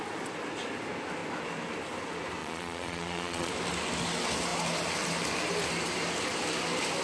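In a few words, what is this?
model train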